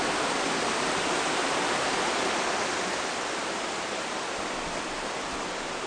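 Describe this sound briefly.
Waterfall rushing steadily over boulders.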